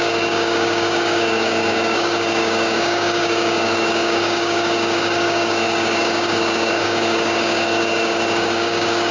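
Heavy equipment engine running steadily at a constant speed, with a higher whine that switches on and off every second or so.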